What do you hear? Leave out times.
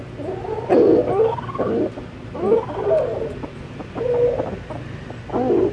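Fowl clucking.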